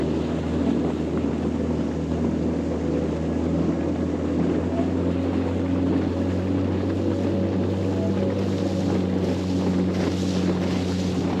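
Outboard motor on a small tender running at a steady cruising speed, its hum holding an even pitch, over water rushing past the hull and wind on the microphone. The hiss of spray and wind swells about nine seconds in.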